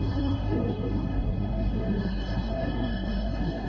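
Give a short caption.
A steady low rumble fills the temple hall.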